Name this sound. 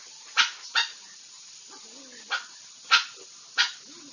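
dog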